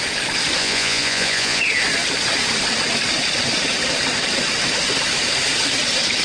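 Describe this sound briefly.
River water flowing steadily.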